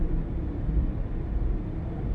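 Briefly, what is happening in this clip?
Car driving along a road.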